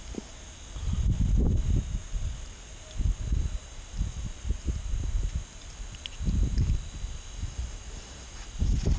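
Handling noise: irregular low thumps and rubbing as a jacket and hands move against a body-worn camera while a bluegill is unhooked by hand. There are several soft bumps spread through the clip and a sharper knock near the end.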